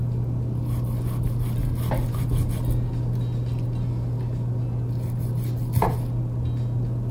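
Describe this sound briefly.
Large kitchen knife scoring a whole pompano on a wooden cutting board: soft scraping strokes through the skin, with a few sharp knocks of the blade on the board.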